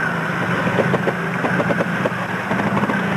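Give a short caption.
Trial motorcycle engine running at low speed and revving up and down with the throttle.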